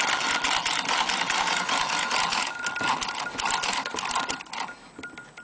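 Antique Victorian Royal Sewing Machine Company 'Shakespeare' sewing machine stitching through denim: a rapid, continuous mechanical clatter of the needle mechanism that stops about four and a half seconds in.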